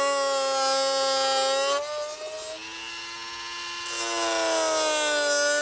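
Handheld rotary tool with a diamond cutting wheel grinding through the black plastic housing of a Keurig coffee maker: a steady high motor whine over a gritty grinding hiss. About two seconds in the wheel eases off the plastic, so the sound drops and its pitch rises slightly as the motor spins up unloaded. A little after four seconds it bites into the plastic again.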